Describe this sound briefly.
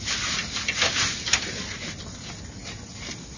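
Dorper ewe pulling and chewing dry hay from a hanging slow-feed hay net.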